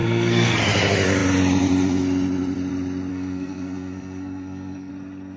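Motorcycle passing close by about half a second in, its engine note dropping in pitch as it goes past, then fading steadily as it rides away.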